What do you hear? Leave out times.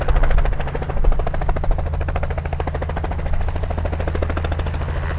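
Robinson R44 Raven II helicopter hovering low. Its six-cylinder Lycoming piston engine and two-bladed main rotor make a steady low drone with a rapid pulsing beat running through it.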